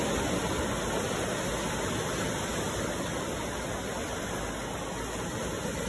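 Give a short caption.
Ocean surf washing on a shore.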